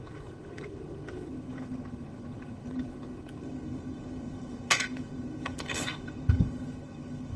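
Small clicks and taps of a hex driver and the plastic parts of an RC crawler being handled during disassembly, with a sharp click about four and a half seconds in and a soft thump about two seconds later. A steady low hum runs underneath.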